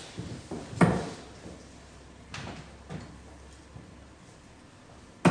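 Steel-tip darts thudding into a Winmau Blade 5 bristle dartboard: two sharp knocks about four and a half seconds apart, with a couple of fainter knocks between them.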